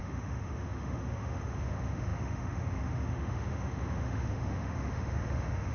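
Steady low rumble of an idling engine with a hiss over it, heard from inside an empty steel shipping container.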